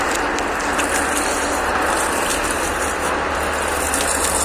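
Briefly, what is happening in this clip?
Water poured from a clay jug, splashing and trickling steadily onto leaves and soil, over a constant low rumble.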